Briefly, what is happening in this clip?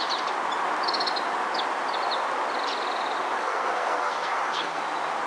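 Small birds singing in short repeated chirping phrases over a steady outdoor wind hiss.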